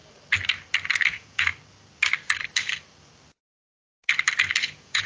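Typing on a computer keyboard: runs of quick keystrokes with short pauses between them. The sound drops out to dead silence for under a second about two-thirds of the way through.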